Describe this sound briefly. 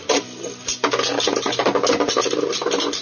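Spinning Beyblade tops clashing and grinding in a plastic stadium bowl, with many quick rattling clicks as they strike each other and the walls over a steady spinning hum.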